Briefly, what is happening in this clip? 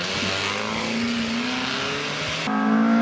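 Historic rally cars driving hard through hairpin bends, one after another.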